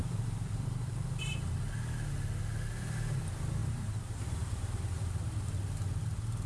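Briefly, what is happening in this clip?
Big adventure motorcycle engine running at low revs as the bike crawls along at walking pace, a steady low rumble close to the microphone.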